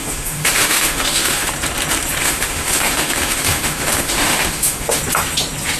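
Rustling of a plastic bread bag and light taps of a slice of bread being handled onto a plastic cutting board, in short irregular bursts.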